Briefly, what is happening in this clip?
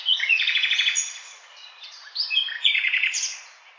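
Common nightingale singing.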